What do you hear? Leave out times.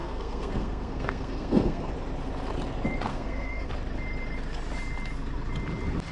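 Box truck's engine running.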